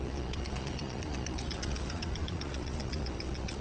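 A small bird chirping: a rapid, even run of short high chirps, about seven a second, lasting about three seconds, over a steady low outdoor rumble.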